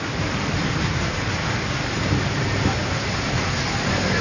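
Steady rain falling on a wet street, a constant hiss. Near the end a motorcycle engine passes on the wet road.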